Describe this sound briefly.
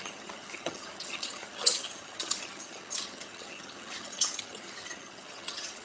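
Close-up eating sounds of oxtail kare-kare and rice eaten by hand: wet chewing and lip smacks, heard as a string of short, sharp, irregular clicks.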